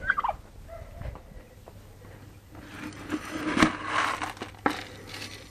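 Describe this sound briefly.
Plastic scoop dug into a bin of mixed grain feed.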